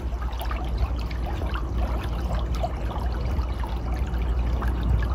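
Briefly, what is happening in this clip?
A small stream trickling, with a patter of little splashes and drips.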